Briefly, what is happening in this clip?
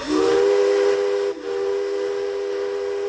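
Steam locomotive's whistle blowing.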